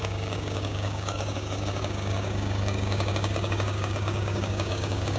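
Two farm tractors' diesel engines running hard under heavy load as they pull against each other in a tochan tug-of-war: a deep steady drone with a rapid clatter, growing louder about one and a half seconds in.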